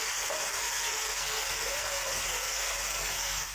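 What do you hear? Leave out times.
Scallions, garlic and chili sizzling in hot oil in a wok while being stirred with a wooden spatula.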